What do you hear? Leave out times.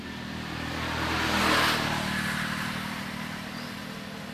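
A motor vehicle drives past.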